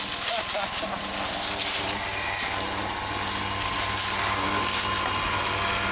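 Footsteps crunching through dry fallen leaves, with light irregular crackles, over a steady low hum.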